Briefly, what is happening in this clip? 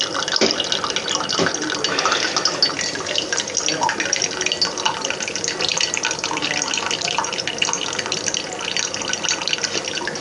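Thin stream of hot water trickling from a stainless gooseneck drip kettle onto coffee grounds in a flannel filter, with coffee dripping into the mug below.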